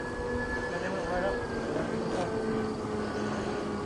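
Steady whine of the electric motors and propellers of a 103-inch radio-controlled P-38 Lightning model in flight, its highest tone sliding slightly lower about one and a half seconds in.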